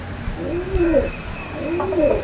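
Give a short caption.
Domestic pigeon cooing.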